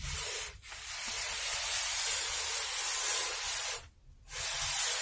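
Paper-wrapped block rubbed along the freshly glued edge strip of a particle-board shelf, pressing the strip flat: a steady hissing swish that stops briefly about four seconds in, then resumes for a second pass.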